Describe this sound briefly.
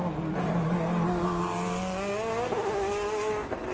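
Sports-prototype race car's engine running at high revs on a hillclimb.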